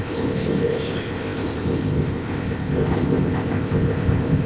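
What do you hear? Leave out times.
Double-stack intermodal freight cars rolling past: a steady, loud rumble of steel wheels on rail, with a constant hum-like tone running through it.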